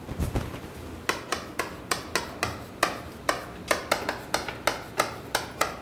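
A stick of chalk tapping and scratching on a chalkboard as characters are written: a quick, irregular run of sharp clicks, about four or five a second, starting about a second in.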